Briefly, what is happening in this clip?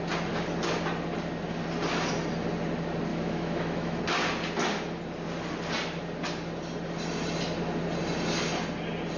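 Bobcat compact track loader's diesel engine idling with a steady hum, under repeated metal clanks and knocks.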